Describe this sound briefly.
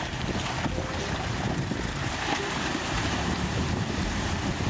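Mitsubishi Pajero driving through a shallow river: its engine rumbles under water rushing and splashing around the wheels.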